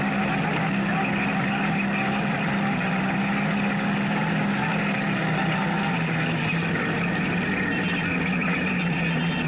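Polaris RZR side-by-side's engine running hard as the car accelerates, heard from inside the open cockpit: a loud, steady drone that holds one pitch while the car gains speed.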